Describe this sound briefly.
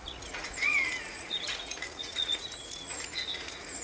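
Woodland birdsong: several small birds chirping and whistling.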